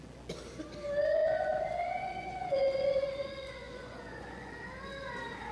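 An organ begins playing about half a second in, holding slow sustained chords that move in steps from one chord to the next. A short knock comes just before it.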